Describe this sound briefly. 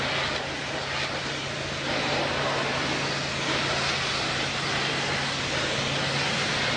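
Pressure washer spraying.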